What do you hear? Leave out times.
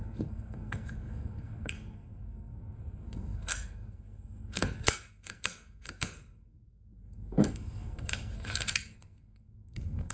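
Walther P22 pistol parts being handled and fitted together.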